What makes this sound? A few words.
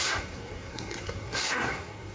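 metal tools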